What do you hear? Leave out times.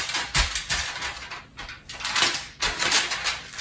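Aluminium foil crinkling and rustling in irregular short strokes as hands press and pat a round of biscuit dough flat on it.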